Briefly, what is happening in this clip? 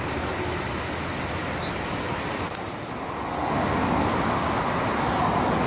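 Steady rush of river water spilling over a low dam's weir, mixed with the hum of road traffic passing.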